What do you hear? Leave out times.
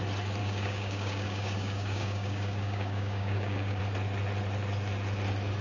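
Electric meat grinder running with a steady low motor hum while its auger crushes hard lollipops, with continuous crunching and crackling of breaking candy.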